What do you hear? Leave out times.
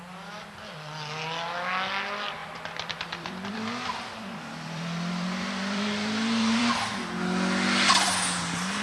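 Nissan 200SX race car engine on a slalom run, revving up and dropping back again and again as the driver accelerates and lifts between gates.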